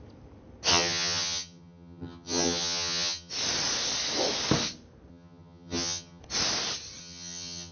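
Canned compressed-air duster sprayed through its extension straw in five separate hissing bursts, some well over a second long and others short, blowing dust off a monitor screen.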